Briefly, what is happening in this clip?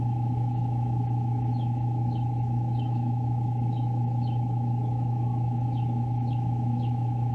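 Steady hum of an egg incubator running.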